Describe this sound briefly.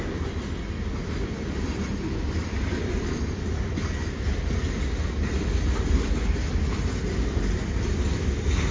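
Freight train rolling past.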